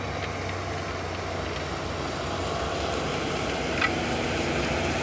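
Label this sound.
tractor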